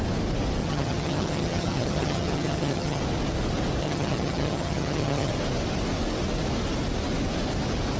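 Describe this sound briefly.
Muddy floodwater and debris flow rushing past in a steady, loud, rumbling noise that is heaviest in the low end.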